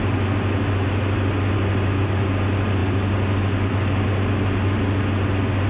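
Steady cockpit drone of a Diamond DA-42NG's twin Austro turbodiesel engines in flight: a constant low hum under an even rushing noise, with no change in pitch or level.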